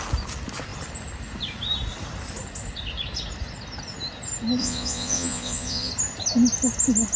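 Songbirds singing: many short high chirps and whistled notes from several birds, with a quick trill near the end, over a steady low hiss of outdoor background noise.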